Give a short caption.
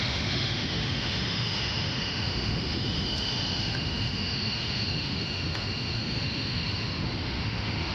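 F-15 Eagle fighter jets' engines running at taxi power: a steady high-pitched whine over a broad rushing noise.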